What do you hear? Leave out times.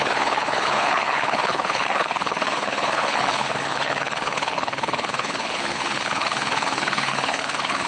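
AS350 Squirrel rescue helicopter's rotor and turbine running steadily as it descends and touches down.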